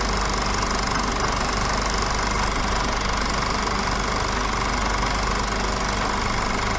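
Film projector running steadily: an even mechanical whirr with a constant hum, unchanging throughout.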